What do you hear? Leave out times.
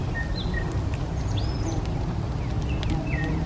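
Small birds chirping outdoors: scattered short chirps and a few quick sweeping calls, over a low steady hum.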